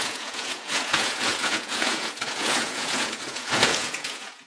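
Clear plastic bag crinkling and rustling as a quilted backpack is pulled out of it, with a louder rustle just before the sound dies away near the end.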